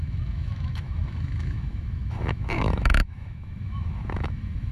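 ATV engine running with a steady low rumble as the machine rides through mud. About three seconds in, a short, loud rushing burst swells and then cuts off suddenly.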